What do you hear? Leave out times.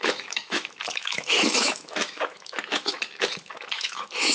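Close-miked eating: jajangmyeon noodles slurped in repeated long wet draws, with wet chewing and crunchy bites of kimchi in between.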